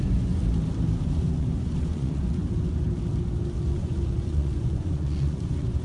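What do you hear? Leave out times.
Road vehicle driving, heard from inside the cabin: a steady low rumble of engine and road noise, with engine tones drifting slowly in pitch.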